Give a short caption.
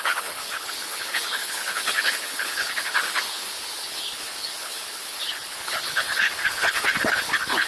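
Two dogs, a black dog and a small white terrier, play-fighting.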